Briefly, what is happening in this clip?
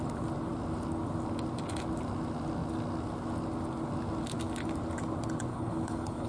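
Cat eating pieces of cat food from a plastic tray: a scatter of small sharp crunching clicks over a steady low hum.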